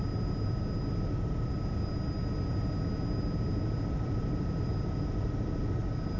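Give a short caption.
Helicopter in flight, its engine and rotor running steadily, with a steady high whine held above the rotor noise.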